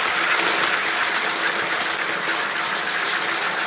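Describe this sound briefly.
Park railway train running past, its wheels clattering and clicking on the track under a steady hum.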